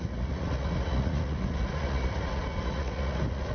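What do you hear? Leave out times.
Pacific National NR class (GE Cv40-9i) diesel-electric locomotives under power, pulling a freight train slowly away, with a steady deep engine rumble.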